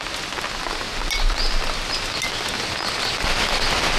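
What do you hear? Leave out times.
Light rain falling, with single drops ticking now and then.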